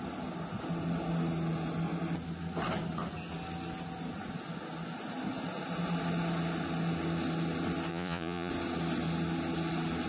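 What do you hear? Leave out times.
Radio-controlled hydraulic excavator's electric hydraulic pump running with a steady hum that swells and eases in stretches as the boom and bucket work through wet clay, with a few brief clicks.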